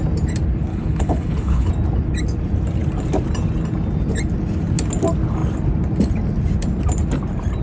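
Steady low rumble of wind on the microphone, with faint irregular clicks or taps about once a second, the sharpest about two thirds of the way in.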